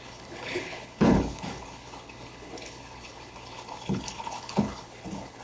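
Blended tiger nut milk pouring and dripping through a fine mesh strainer into a stainless steel pot. A single loud knock comes about a second in, and a few lighter knocks and taps follow near the end as the strainer and spoon are handled.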